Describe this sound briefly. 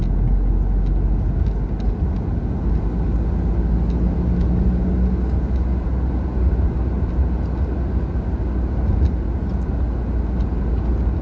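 Steady low rumble of engine and tyres heard from inside a moving car.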